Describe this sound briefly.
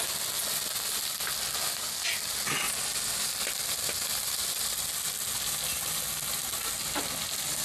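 Onion and masala paste frying and sizzling in a metal kadai while a metal spatula stirs and scrapes the pan, with scattered clicks of spatula on metal.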